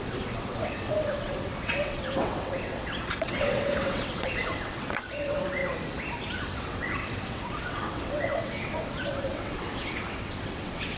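Forest ambience with scattered short bird chirps and calls over a steady faint high hiss. A single sharp click about five seconds in.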